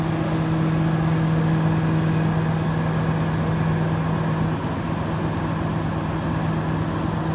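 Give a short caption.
Large engine running steadily at a constant speed, a continuous hum with no revving.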